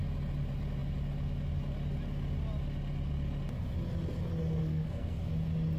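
Off-road UAZ's engine running steadily at low revs, rising in pitch twice in the latter half as it is briefly given more throttle.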